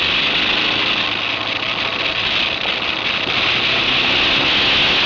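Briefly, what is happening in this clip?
Suzuki DR650's single-cylinder four-stroke engine running under way.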